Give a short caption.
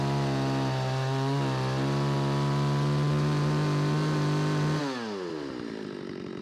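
Gas chainsaw at full throttle cutting down through a log, its pitch sagging briefly a few times under load.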